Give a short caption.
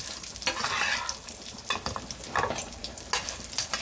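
Breaded mini pork cutlets sizzling in hot oil in a nonstick frying pan, with sharp clicks and scrapes of a metal spatula turning them.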